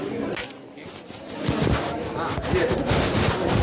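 Handling noise on the camera's own microphone: irregular bumps and rubbing as the camera is moved and lowered, starting about two seconds in, over background voices.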